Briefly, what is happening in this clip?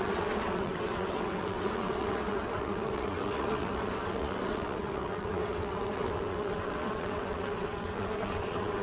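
Honeybees buzzing at a hive entrance: a steady, continuous drone of many wingbeats as bees fly in and out.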